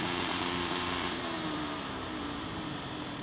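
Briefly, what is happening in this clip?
Bus diesel engine working through the mountain curve.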